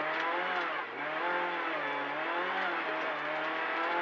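Renault Clio N3 rally car's four-cylinder engine heard from inside the cabin, pulling uphill under load, its note wavering up and down with the throttle and dipping briefly about a second in and again a little after two seconds.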